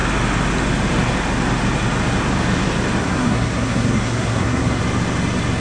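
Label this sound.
engine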